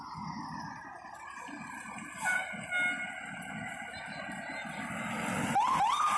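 Fire engine's diesel engine running as it pulls through the intersection, with two short high tones about two and a half seconds in and two quick rising siren whoops near the end.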